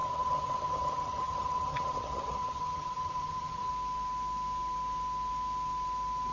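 Steady 1 kHz test tone: the signal generator's 1 kHz modulation received and reproduced by a Mustang 3000 CB27/81 FM CB radio during a SINAD receive-sensitivity measurement. A faint hiss lies under it and eases off about two seconds in, and there is one small click about one and a half seconds in.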